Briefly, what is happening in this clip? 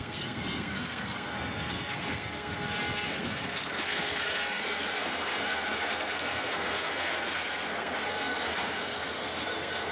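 Burlington Northern diesel freight trains passing close by: locomotives and double-stack container cars rumbling past, with wheels clacking over rail joints. Steady horn tones sound in the first part.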